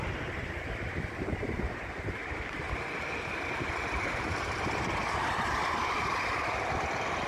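Steady rushing road-traffic noise with wind buffeting the microphone, growing louder in the second half as a vehicle goes past.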